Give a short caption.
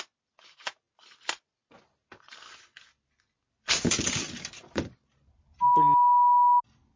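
Small clicks and rattles of plastic starter parts being handled as a chainsaw's recoil starter pulley and greased spring cassette are fitted into the starter cover.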